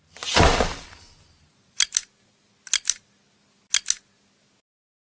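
A short whoosh about half a second in, then three sharp double clicks about a second apart, each a faint click followed by a louder one.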